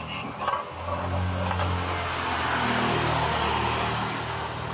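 A motor vehicle's engine passing by, growing louder to a peak about three seconds in and then fading.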